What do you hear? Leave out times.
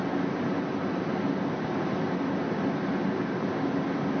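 Steady engine and airflow noise inside an aircraft cockpit during the descent: a constant drone with a few low held tones in it.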